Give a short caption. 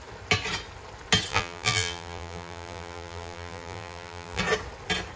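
Spinach sizzling in a stainless steel frying pan, with a metal utensil clinking and scraping against the pan in scattered strokes as it is stirred.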